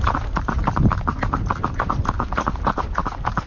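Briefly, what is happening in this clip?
A mare's hooves striking a paved road in a fast, even gait, making a rapid, continuous clip-clop with no pauses.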